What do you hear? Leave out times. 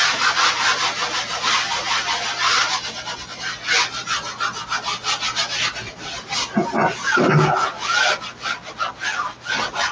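A cloth rubbing and scrubbing wet oil paint across a stretched canvas.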